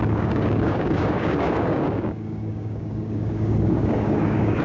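Boat motor running steadily as the boat moves along, with wind and water rushing over the microphone. The rushing noise drops about two seconds in and builds again near the end.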